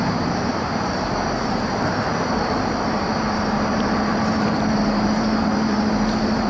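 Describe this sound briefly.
A steady, low droning engine rumble from distant traffic, over insects chirring steadily in a high, even pulse.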